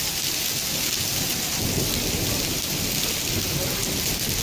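Heavy rain pouring onto a paved street and garden, a steady hiss, with a low rumble of thunder swelling about two seconds in.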